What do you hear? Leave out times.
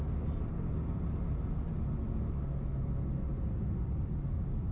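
Suzuki Mehran's small three-cylinder engine and road noise heard from inside the cabin while driving: a steady low drone whose pitch shifts with speed.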